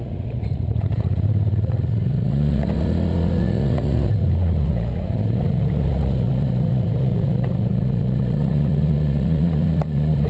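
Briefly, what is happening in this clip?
A four-wheeler ATV engine running close up while climbing a rough trail.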